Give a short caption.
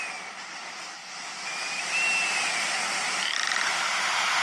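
Rock ptarmigan giving dry, croaking rattle calls in short rasping bursts.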